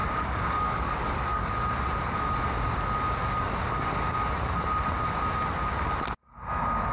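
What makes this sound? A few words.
traffic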